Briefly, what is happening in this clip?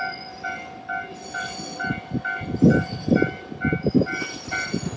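A JR 383-series limited express Shinano train pulling in, its wheels clattering over rail joints and points.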